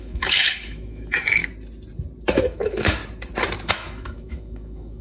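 Large dry dog kibble poured from a small cup into the plastic bowl of a Cuisinart Mini-Prep Plus food processor: a short rattling pour about half a second in, then several separate sharp clicks of hard pieces.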